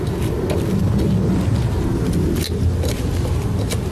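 Wood fire crackling under husk-on ears of corn roasting on the embers, with a few sharp pops over a steady low rumble.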